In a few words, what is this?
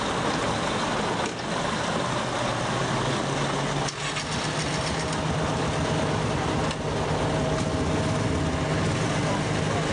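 truck engine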